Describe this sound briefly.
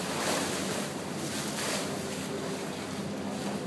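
Motorboat underway in open water: a steady engine hum under the rush of water along the hull. Wind buffets the microphone.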